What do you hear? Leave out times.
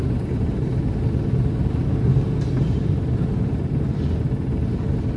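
Freight train of tank cars rolling through a level crossing: a steady low rumble of wheels on rails.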